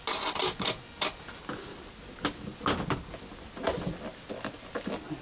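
Sharp metallic clicks and taps of tools and cable hardware being handled at the battery terminals: a quick run of clicks in the first second, then a few single clicks.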